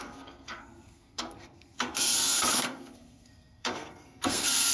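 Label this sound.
cordless drill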